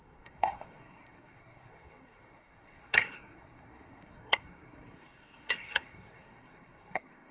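Metal serving spoon clinking and scraping against plates as stew is dished out: about seven sharp clinks spread over the few seconds, a few with a short ringing tone.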